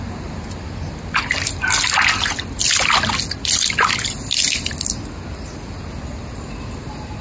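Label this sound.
water splashing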